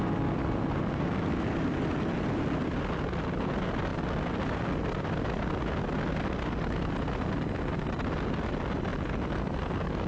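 Wind rushing over the microphone with the low, steady drone of a Suzuki Boulevard M109R's V-twin engine cruising at constant speed.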